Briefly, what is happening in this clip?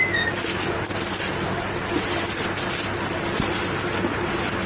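Plastic courier mailer bag being snipped with scissors and torn open by hand.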